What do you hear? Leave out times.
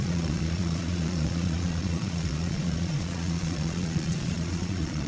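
A steady low rumble under a constant hiss, with no distinct calls or knocks standing out.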